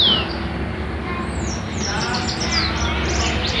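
Small birds calling: a clear whistle falling in pitch just after the start, then a run of faint, short high chirps around the middle.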